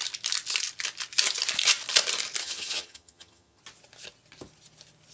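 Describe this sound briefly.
Foil Pokémon TCG booster pack wrappers being torn open and crinkled by hand, in three bursts of sharp crackling and tearing with quieter pauses between.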